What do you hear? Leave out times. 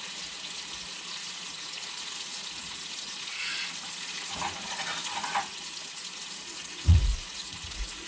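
Flour-breaded burbot pieces deep-frying in oil in a cast-iron skillet: a steady sizzle, with a few short clicks and knocks scattered through it. The pieces are nearly done.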